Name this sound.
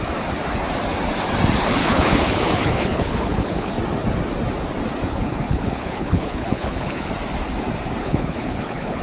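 ocean waves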